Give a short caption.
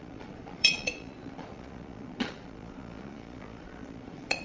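A metal spoon knocking, clinking and scraping while tomato sauce is scooped and spread onto English muffin halves.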